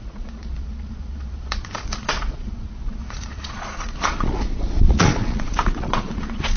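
Knife blade slicing the plastic shrink-wrap film along the edge of a CD jewel case, with scattered crackles and clicks from the film and the plastic case; the sharpest clicks come a little past four and five seconds in.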